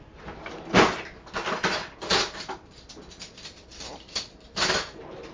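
Kitchen drawer and utensil clatter, heard as several separate knocks and clunks spread over a few seconds while a pasta spoon is fetched.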